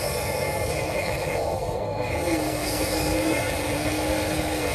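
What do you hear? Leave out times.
Electric motors of a Huina 1593 RC excavator whining as its boom, arm, bucket and upper body move: a constant hum with about five short, steady-pitched whines that start and stop.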